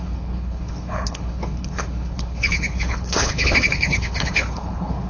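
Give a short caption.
Mourning dove wings whistling and fluttering as a dove flies in and lands.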